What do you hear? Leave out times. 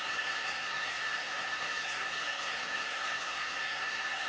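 8-axis CNC drilling machine running in automatic mode, drilling pitch-circle holes in a cast housing: a steady machine whine made of several held tones, unchanging in level.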